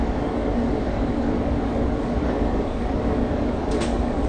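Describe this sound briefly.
Running noise of a London Overground Class 710 electric train at speed, heard inside the carriage: a steady low rumble and hum from wheels on rail and traction, with a few brief clicks.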